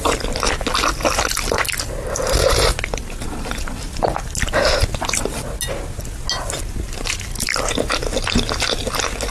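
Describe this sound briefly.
Close-miked eating of soft-boiled eggs: wet chewing, biting and mouth smacks, with sips of spicy sauce from a wooden spoon and chopsticks clicking. The sounds come as irregular short clicks and smacks with a few louder bites.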